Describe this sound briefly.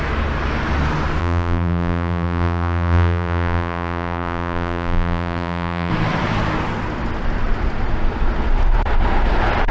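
Street traffic: cars passing close by one after another, each swelling and fading away.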